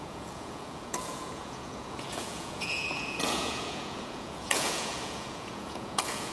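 Badminton rackets striking a shuttlecock in a rally: four or five sharp cracks a second or so apart, the loudest just before the five-second mark, each ringing on in the large hall. A short high squeak comes about three seconds in.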